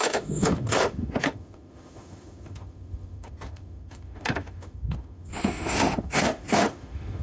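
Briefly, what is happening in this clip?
Hand tools working on a car's front fender fasteners.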